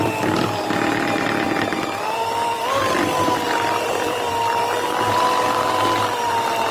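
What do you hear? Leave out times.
Electric hand mixer running, its twin beaters whipping thick ghevar batter in a plastic bowl.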